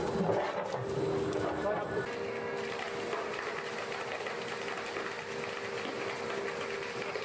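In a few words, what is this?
ice slurry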